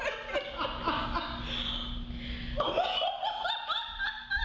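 Women laughing hard in repeated, high-pitched bursts, with a fresh run of laughter about three seconds in.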